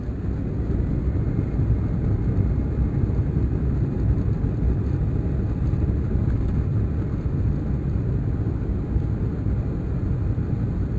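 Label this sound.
jet engine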